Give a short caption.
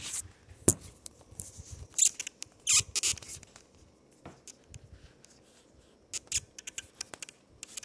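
Irregular rustling, scraping and clicking close to the microphone, like fabric and hands moving against it.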